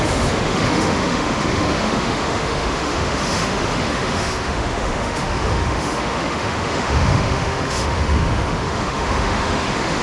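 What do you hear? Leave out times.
Small waves breaking and washing up a sandy beach, a steady surf noise.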